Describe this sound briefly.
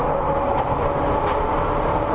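Seibu 101 series resistance-control electric train running, heard aboard motor car MoHa 247. The motor and gear whine rises steadily in pitch as the train accelerates.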